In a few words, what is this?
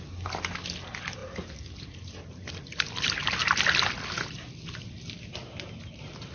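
water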